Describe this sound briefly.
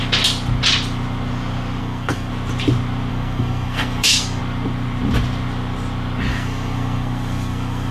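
Steel tape measure being pulled out and extended.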